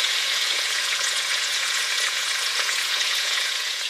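Mutton pieces frying in oil and masala in a pressure cooker during the bhuna (browning) stage: a steady sizzle with a few faint pops, easing slightly near the end.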